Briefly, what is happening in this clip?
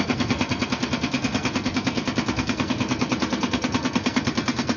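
Excavator-mounted hydraulic breaker hammering hard concrete, a rapid, even stream of blows that runs on without a pause as the slab breaks into pieces.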